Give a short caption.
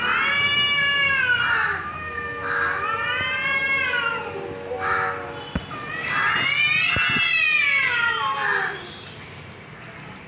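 Two domestic cats caterwauling in an aggressive standoff: long drawn-out yowls that rise and fall in pitch, one after another.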